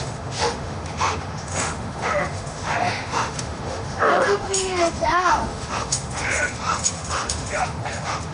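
A large black dog whining and yipping in short, high calls every few seconds.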